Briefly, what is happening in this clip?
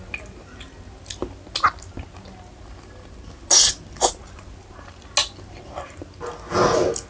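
Close-up mouth sounds of eating rice and mutton curry by hand.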